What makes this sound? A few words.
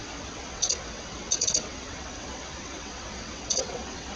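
computer mouse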